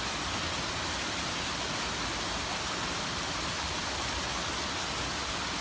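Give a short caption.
Small waterfall spilling into a shallow, rocky stream: a steady, even rush of falling and running water.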